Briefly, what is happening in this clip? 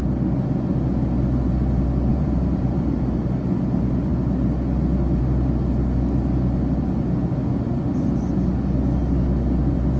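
Jet airliner cabin noise in level flight: the steady, loud low rumble of the engines and rushing air, heard from inside the cabin at a seat beside the wing.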